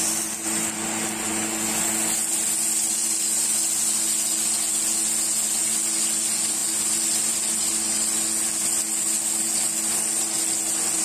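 T-bone steak searing in a hot, oiled aluminium frying pan: a steady, loud sizzle that starts as the steak is laid in. A steady low hum runs underneath.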